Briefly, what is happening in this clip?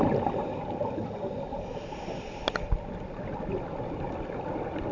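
Scuba diver breathing through a regulator underwater.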